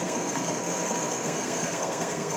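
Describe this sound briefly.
BEF320 three-phase electric scabbler cutting down a very hard concrete slab: its cutter heads hammer the surface in a loud, steady, dense rattle, with a steady high whine running through it.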